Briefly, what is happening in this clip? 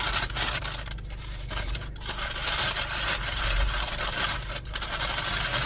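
Brown paper bags crinkling and rustling as they are opened, handled and folded, in repeated swells. A low steady hum runs underneath.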